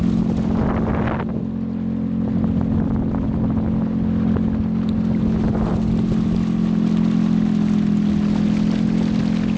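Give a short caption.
Boat outboard motor running steadily under way, with water rushing past the hull and wake.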